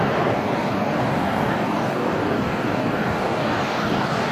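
Boeing 737-800's CFM56 turbofan engines on approach, a steady jet roar with a thin high whine coming in near the end.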